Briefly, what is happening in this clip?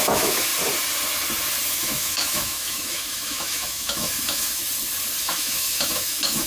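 Soy sauce poured into hot rapeseed oil around frying tofu.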